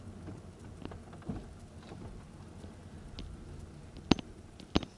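Car tyre rolling slowly over gritty, cracked asphalt: a low rumble with scattered sharp clicks and pops, the two loudest near the end.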